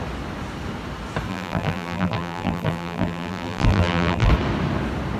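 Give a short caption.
Aerial fireworks shells bursting.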